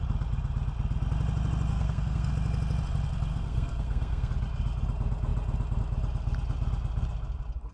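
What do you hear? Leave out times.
Harley-Davidson Iron 883's air-cooled V-twin running at low speed with a steady low sound as the bike rolls into a parking spot.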